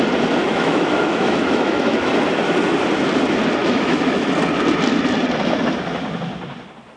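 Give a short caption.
Rebuilt Bulleid Pacific three-cylinder steam locomotive passing under power.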